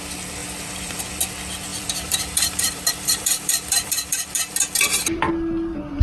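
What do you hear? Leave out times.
Lobster tails sizzling in a frying pan on a gas stove, with many sharp pops and clicks of the pan and utensil.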